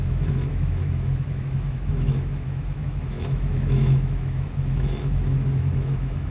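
Chairlift ride noise: a steady low hum and rumble with wind on the microphone, and a few light clicks here and there.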